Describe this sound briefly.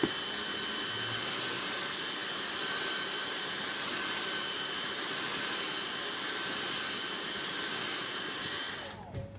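Handheld hot-air blower running steadily with a hiss and a faint whistle, heating an iPhone 6S's edge to soften the screen adhesive.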